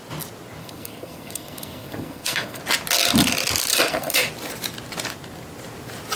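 Plastic wrapping crinkling and tearing as a desktop hard drive is pulled out of it. It comes as a burst of sharp crackles lasting about two seconds, starting a little before halfway.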